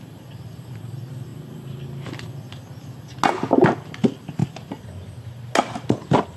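An axe with a steel blade cut from a tractor plough disc chopping and splitting small wooden blocks on a stump: a quick run of sharp chops about three seconds in, then three more around five and a half seconds in.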